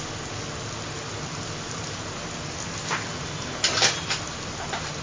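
Tomato and onion masala sizzling steadily as it fries in a steel pot, with a few light clicks about two and a half to three and a half seconds in as more spice powder is spooned on.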